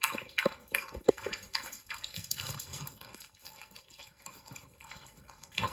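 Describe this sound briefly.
A Cavapoo eating and drinking at stainless-steel bowls: quiet, irregular clicks and clinks against the metal, with small wet lapping and mouthing sounds.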